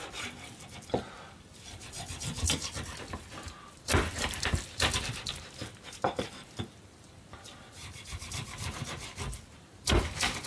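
Kitchen knife cutting a half salmon into steaks on a plastic cutting board: quiet sawing strokes through the flesh and skin, and several sharp knocks as the blade chops through the backbone and hits the board.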